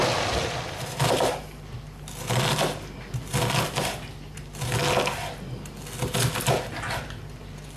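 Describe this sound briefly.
A knife cutting a potato into a bowl, a string of sharp clicks and taps.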